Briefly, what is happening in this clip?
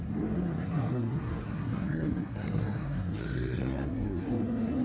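Dirt bike engine heard from on board, revving up and down through the turns.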